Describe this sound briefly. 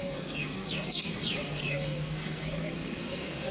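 Several small birds chirping, with quick series of short high chirps coming in clusters and brief lulls between, over a faint low steady hum.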